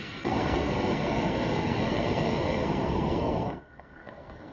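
Hot air balloon's propane burner firing in one blast of about three seconds, a loud steady rush that cuts off suddenly, followed by quieter background noise.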